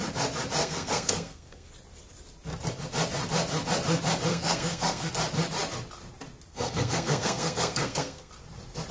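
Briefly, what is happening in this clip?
Handsaw cutting through soft pine, quick back-and-forth strokes in five runs with short pauses between them.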